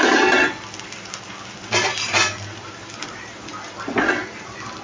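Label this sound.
pot lid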